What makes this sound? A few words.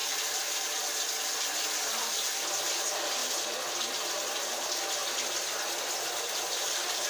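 shower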